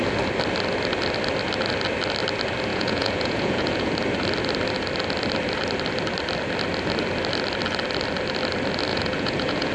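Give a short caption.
Motorcycle riding at road speed.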